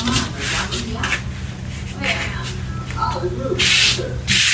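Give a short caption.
Crisp organza fabric rustling as it is folded and smoothed on a cutting table.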